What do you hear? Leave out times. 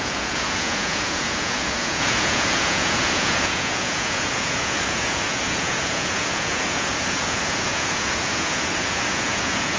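Dismal Falls' whitewater pouring over rock ledges at close range: a loud, steady rush of falling water.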